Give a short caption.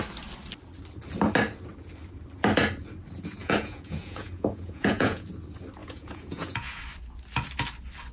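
Kitchen handling sounds: a plastic zip bag and parchment paper crinkling and rustling, with sharp clicks and clinks of utensils and tableware.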